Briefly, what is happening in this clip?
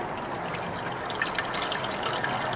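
Wort trickling and dripping from a squeezed brew-in-a-bag grain bag into the kettle below.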